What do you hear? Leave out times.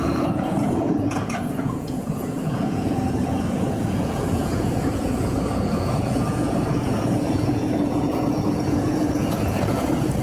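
Mack work truck's diesel engine running loud under way, heard in the cab with heavy rumble.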